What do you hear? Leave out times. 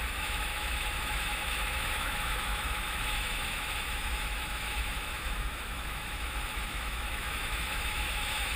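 Steady rush of airflow over the camera microphone in paraglider flight: an even hiss over a low rumble.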